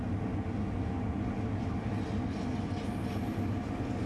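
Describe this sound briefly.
Freight train running, with steady rumbling and rattling of its wagons on the rails. Later this changes to a steadier electric hum with a few held tones from the Eurosprinter class 120 electric locomotive, heard from inside its cab.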